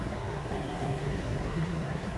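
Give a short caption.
Motor scooter riding along a city street at night: a steady wind-and-road noise on the handlebar microphone, with the scooter's engine humming underneath and other motorbikes around it.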